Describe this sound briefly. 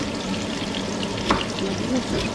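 Food sizzling steadily in a hot frying pan, with a knife tapping on a wooden cutting board every so often as something is chopped.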